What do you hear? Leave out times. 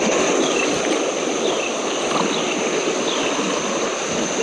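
River water flowing in a steady rush.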